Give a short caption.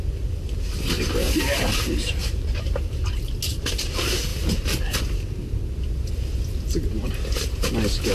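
Low, indistinct talk under a steady low rumble, with scattered short clicks and taps from rods and reels being handled.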